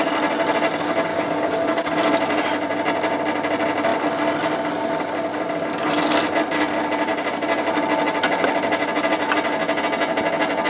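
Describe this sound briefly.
Bench drill press motor running with a steady hum while a small twist bit bores screw holes through timber slats.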